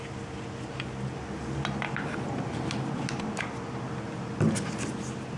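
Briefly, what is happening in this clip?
Small clicks and taps of batteries and casing being handled in a SMOK G-Priv box mod's battery bay.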